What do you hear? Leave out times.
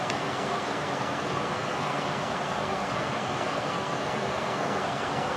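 Steady, even rushing noise of a kitchen stove running while a pot of soup boils on the gas burner.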